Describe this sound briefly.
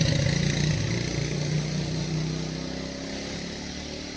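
A motor vehicle's engine passing by.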